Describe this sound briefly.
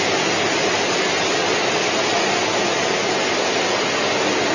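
Banana chip processing line machinery running: a constant rushing din from motors, conveyors and vibrating feeders, with a faint low hum that comes and goes.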